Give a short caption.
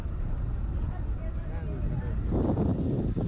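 Motorcycle engine running as the bike rides along, with a heavy low rumble of wind on the bike-mounted camera's microphone.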